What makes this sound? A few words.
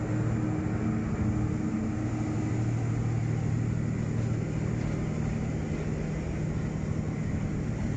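freight train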